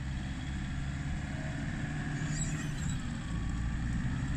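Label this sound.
truck engine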